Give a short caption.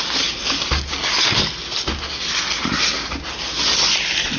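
Paper towel wiping a door's glass pane: a continuous rubbing hiss that swells and eases with the strokes.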